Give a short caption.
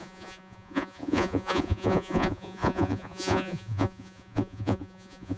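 Plastic engine-bay battery cover being pushed back into place: a string of irregular clunks and rattles.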